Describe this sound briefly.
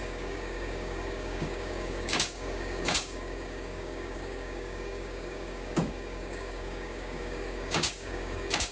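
Pneumatic nail gun driving nails into wooden ceiling boards.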